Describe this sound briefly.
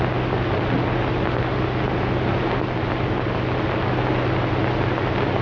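Steady hiss and a low hum from an old film soundtrack, with a few scattered clicks and pops.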